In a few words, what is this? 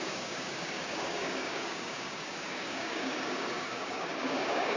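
train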